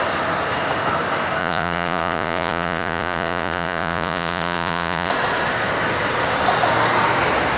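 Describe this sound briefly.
Amtrak California Zephyr passenger train rolling slowly through a rail yard, heard from a distance as a steady rumble within a continuous wash of outdoor noise.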